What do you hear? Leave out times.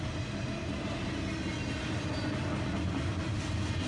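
Norfolk Southern double-stack intermodal freight train rolling past.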